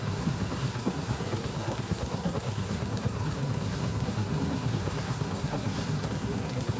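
Boat engine running steadily: a low, even drone with a fast throb.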